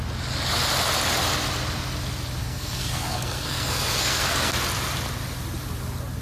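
A boat's engine humming steadily, under wind and rushing water that swell and fade every two to three seconds.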